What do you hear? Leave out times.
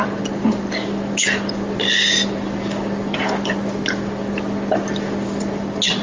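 Soft mouth noises from a person signing without voice: scattered lip smacks, clicks and a few short breathy puffs, over a steady low electrical hum.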